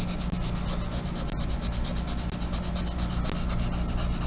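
Charcoal pencil shading on drawing paper in rapid, even back-and-forth strokes, filling a square with dense dark tone.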